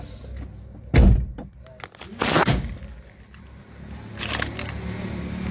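Car door of a 2004 Honda Stream pulled shut from inside the cabin: one heavy thunk about a second in, followed a second later by a shorter noisy rustle.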